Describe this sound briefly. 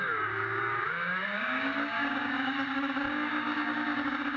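FPV quadcopter's electric motors and propellers whining, heard close from the onboard camera. The pitch drops sharply and climbs back several times as the throttle is cut and opened again for loops, holding steady in between.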